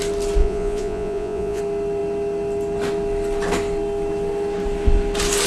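A steady, even hum-like tone with fainter higher tones above it. About five seconds in comes a short rustle of card packaging being handled.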